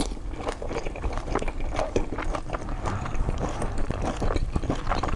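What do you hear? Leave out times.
Close-miked eating of pan-fried dumplings: bites, wet chewing and a steady run of sharp mouth clicks and smacks.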